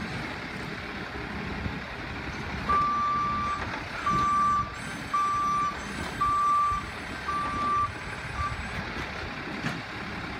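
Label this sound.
backup alarm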